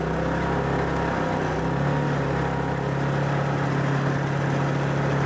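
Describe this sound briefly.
Scooter-tow winch engine running steadily at an even pitch, its pull held back to tow a hang glider low.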